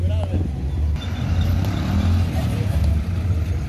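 Street ambience in a busy town centre: indistinct voices of passers-by and vendors over a steady low rumble.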